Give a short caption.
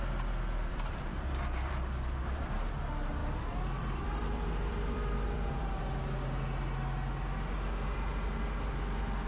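Universal U650 tractor's four-cylinder diesel engine running steadily under load, heard from inside the cab while it pulls a Zmaj Zemun 223 corn picker.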